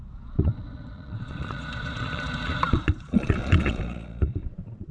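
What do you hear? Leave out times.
Scuba diver breathing through a regulator underwater.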